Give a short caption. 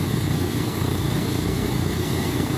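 Boeing B-17 Flying Fortress's four Wright R-1820 Cyclone nine-cylinder radial engines idling together, a steady, even propeller-driven rumble.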